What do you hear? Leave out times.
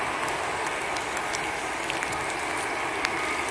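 Jet engine noise of an Airbus A380 climbing away after takeoff, heard from the ground: its four Rolls-Royce Trent 900 turbofans make a steady, even rush with a faint high whine running through it.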